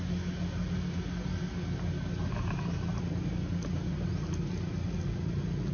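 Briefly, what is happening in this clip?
Steady low drone of an engine running, unchanging, with a few faint ticks over it.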